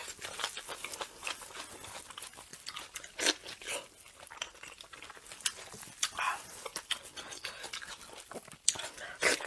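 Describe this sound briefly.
Close-miked mukbang eating: biting, chewing and sucking braised lamb head meat off the bone.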